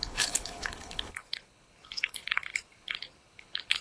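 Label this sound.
handling noise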